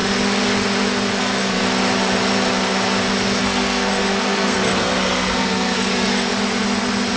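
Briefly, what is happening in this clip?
Electric motors and propellers of a hexacopter drone, heard from the camera rig it carries, giving a steady, loud buzz.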